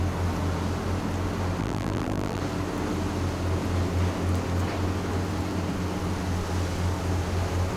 Maribor, Trg Leona Stuklja - cleaning machine
a loud and deep humming cleaning machine at work on the Leona Stuklja square.
(PCM D-50 internal mics)
Maribor, Slovenia, July 2012